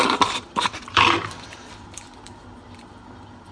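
Blue plastic screw lid being twisted onto a small glass bouillon jar, a short scratchy rasp, followed about a second in by one louder clatter of the jar being handled.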